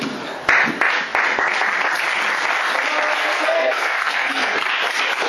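A small group applauding, breaking out suddenly under a second in and then clapping steadily, with a few voices over it.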